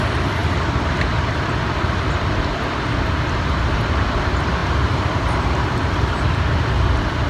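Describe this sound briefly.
Steady outdoor noise with wind buffeting the microphone, a low uneven rumble under an even hiss, with no distinct events.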